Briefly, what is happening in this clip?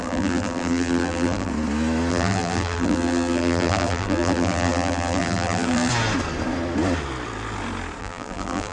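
2024 KTM 150 XC-W TBI's fuel-injected two-stroke single-cylinder engine revving up and down as the throttle is worked.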